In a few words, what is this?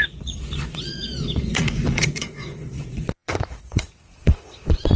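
bird and branches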